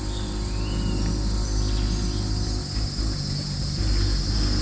Itanhangá, Rio de Janeiro - State of Rio de Janeiro, Brazil - cicadas
zoom h4n recording cicadas at the summer